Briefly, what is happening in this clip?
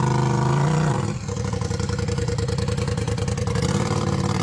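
Rock-crawling tube-chassis buggy's engine revving up and letting off over and over under load as it climbs a steep rock slab.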